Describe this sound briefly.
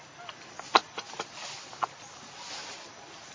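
Steady, high-pitched drone of insects calling.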